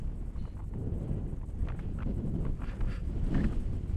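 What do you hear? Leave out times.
Wind buffeting a selfie-stick camera's microphone in flight under a tandem paraglider: a continuous low rumble that swells and eases in gusts, with a few brief rustles.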